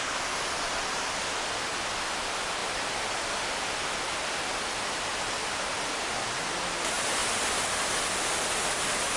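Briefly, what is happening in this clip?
Water cascading down the stepped rock ledges of Tirathgarh Falls.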